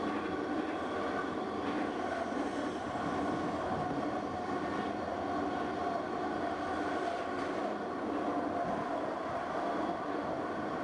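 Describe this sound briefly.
Toronto Scarborough RT ICTS car running along the line, heard from inside the car. The steady running noise carries a whine of several held tones from its linear induction motor drive, with a few faint clicks from the wheels on the track.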